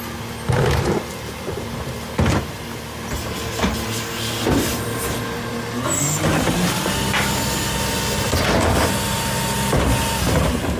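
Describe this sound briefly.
Rear-loader garbage truck at work: its engine runs steadily under repeated loud bangs and clatter as plastic garbage carts are tipped and knocked against the rear hopper.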